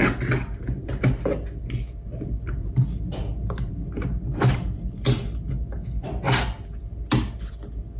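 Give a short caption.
Laser-cut wooden dice tower panels being pulled apart and stacked: irregular light clacks and knocks of wood on wood.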